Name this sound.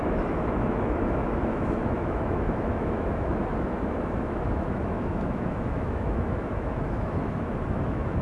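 jet airliner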